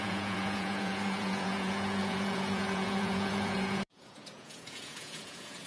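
Texmo 1 HP centrifugal monoblock water pump running: a steady electric-motor hum with a clear tone over a rushing whir. About three and a half seconds in it cuts sharply to water gushing from a tap, a quieter, even rushing hiss.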